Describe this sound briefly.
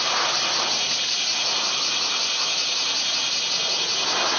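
Dense, steady chorus of summer cicadas, a loud even hiss with a fine pulsing texture.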